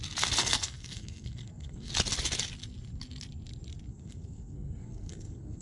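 Two short rattling, crunching bursts about a second and a half apart as a small snook is unhooked by hand from a hard plastic minnow lure, followed by a few faint clicks.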